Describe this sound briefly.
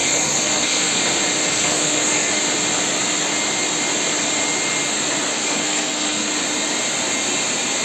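Three robot vacuum cleaners (Xiaomi Mijia 1C, Lefant M201 and Ecovacs) running at once on a tiled floor.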